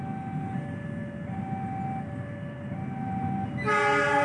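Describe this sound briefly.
A diesel locomotive hauling an Argo-class passenger train sounds its multi-note horn in two long blasts.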